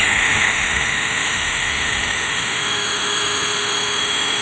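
Cordless drill boring a 5 mm pilot hole straight down into a timber railway sleeper, in plain drill mode rather than hammer. The motor whine rises as the trigger comes on, then runs steadily.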